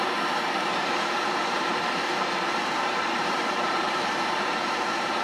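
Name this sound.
gas torch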